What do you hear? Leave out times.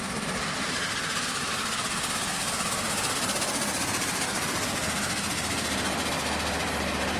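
Peppercorn A1 Pacific steam locomotive 60163 Tornado and its coaches running through at speed.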